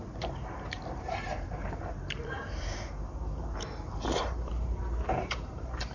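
Close mouth sounds of a person chewing a mouthful of rice and chicken curry eaten by hand, with small wet clicks scattered through.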